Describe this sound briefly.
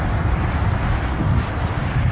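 Wind buffeting the microphone: an uneven low rumble with a steady hiss over it.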